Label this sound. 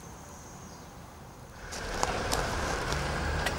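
wood fire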